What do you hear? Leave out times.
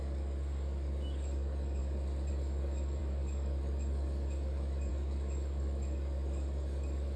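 Diode laser hair-removal machine running.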